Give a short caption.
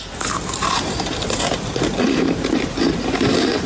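Close-miked biting and chewing of soft, granular freezer frost: rapid, continuous crunching and crackling.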